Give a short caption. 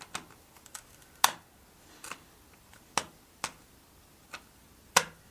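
Small screwdriver bit working the brass screws of a Rabone rosewood-and-brass spirit level's end plate.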